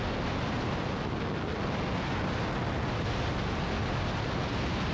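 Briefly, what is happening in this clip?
Freefall wind rushing over the camera's microphone: a loud, steady roar of air with no break.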